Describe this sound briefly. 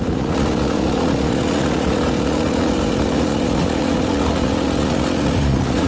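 Motorcycle engine running steadily while riding along a gravel road, with rough wind and road noise underneath.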